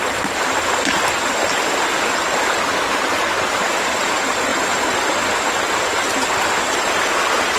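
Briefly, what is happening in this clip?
Shallow river running fast over rocks, a steady rush of water.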